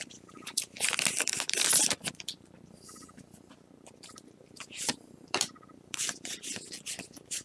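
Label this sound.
card pack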